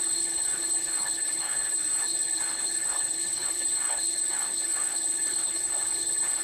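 Bridgeport mill's slotting head running: a steady motor whine, with a faint scrape repeating a little under twice a second as the reciprocating cutter shaves a keyway into the steel coupler on each stroke.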